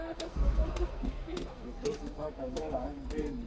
Maribor, Biotech school - morning sports
Maribor Biotech school, students practising in the morning, school yard ambience.
(SD702, DPA4060)